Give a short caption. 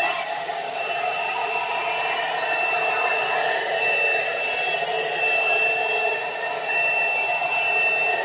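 Tub-style vacuum cleaner running steadily with a high-pitched motor whine, its hose and floor tool sucking up polystyrene beanbag beads from a carpet.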